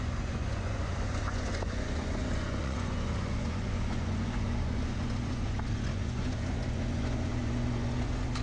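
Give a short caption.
BMW R1200GS Adventure boxer-twin engine running at steady low revs while riding over loose gravel, with tyre and wind noise.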